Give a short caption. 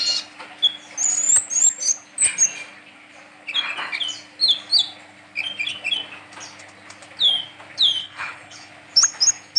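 Male Van Hasselt's sunbird (kolibri ninja) singing vigorously: a rapid run of short, sharp, high chirps and twitters.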